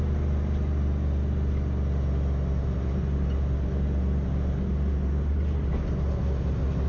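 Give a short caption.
Rover SD1 race car's engine heard from inside the cockpit under hard acceleration.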